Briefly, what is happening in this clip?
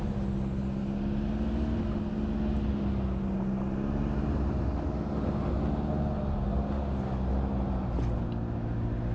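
Ford Bronco Sport's engine running at low revs as the SUV crawls along a rough dirt trail, with steady road and tyre noise underneath.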